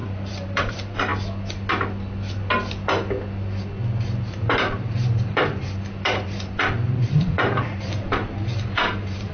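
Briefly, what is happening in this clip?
Sword beans being cut by hand over a steel plate, the pieces dropping onto it.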